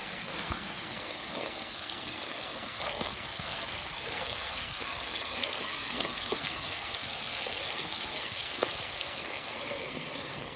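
Small rocky mountain creek trickling and running over stones in a steady rush of water, with a few light footsteps on the trail. The water fades slightly near the end.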